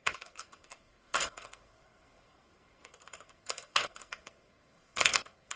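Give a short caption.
Backlit computer keyboard being typed on: irregular bursts of a few sharp key clicks each.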